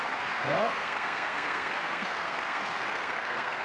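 Audience applauding at the end of a squash rally, with a man's brief word about a second in.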